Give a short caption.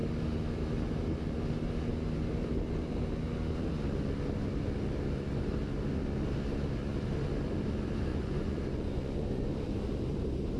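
Yamaha YZF-R125's 125 cc single-cylinder four-stroke engine, breathing through a Danmoto Carbon GP aftermarket exhaust, accelerating hard through the gears. The revs climb and drop at four upshifts, spaced further apart each time as the climb in each gear slows toward top speed, with wind rushing over the microphone.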